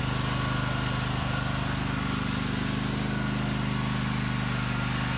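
Riding lawn tractor's small gasoline engine running steadily at an even speed while the tractor is driven, freshly started after cranking with starting fluid.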